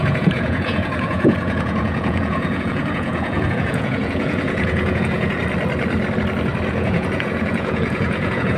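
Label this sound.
boat engine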